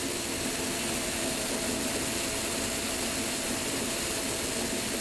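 Lego Technic curved conveyor running steadily, its electric motors and plastic gears and chain links whirring together.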